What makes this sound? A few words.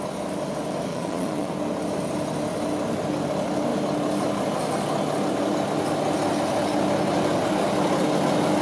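dump truck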